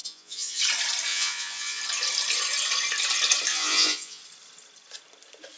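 Water poured from a plastic jug into a 3-litre glass dispenser jar, splashing into the jar for about three and a half seconds and then stopping. A few faint clicks follow.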